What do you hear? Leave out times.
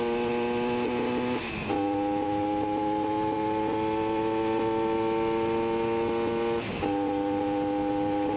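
Simson moped's big-bore two-stroke single-cylinder engine under way.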